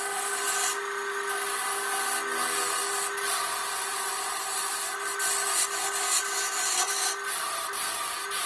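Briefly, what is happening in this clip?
BURT wood lathe running with a steady motor hum while a hand-held gouge cuts a spinning wooden bowl blank: a continuous rough scraping and hiss of shavings peeling off, with rapid ticks throughout.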